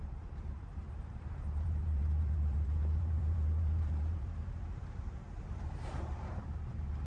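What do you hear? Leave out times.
Dodge Charger Scat Pack's 392 (6.4-litre) HEMI V8 heard from inside the cabin while driving. It starts with a deep low-rev drone.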